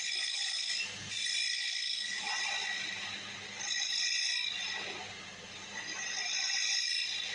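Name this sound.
wood lathe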